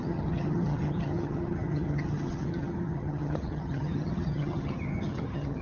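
Outdoor ambience: a steady low rumble with a few faint bird chirps near the end.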